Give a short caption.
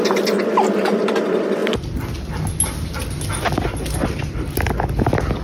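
A dog whining in several bouts of short, high, wavering whimpers over a steady hum.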